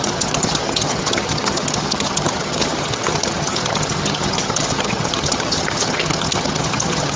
Dripping eaves at 삼화사 (Samhwasa)
Circum-ambulation of Samhwasa temple during a rainfall. Mureung Valley, East Coast of South Korea. Although the close-by river is audible, this building is far from any main roads and avoids traffic sound disturbance.
Donghae-si, Gangwon-do, South Korea, 6 October